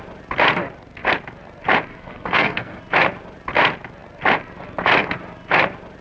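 Rhythmic clapping by a group of people, a steady beat of about three claps every two seconds, with voices coming in near the end.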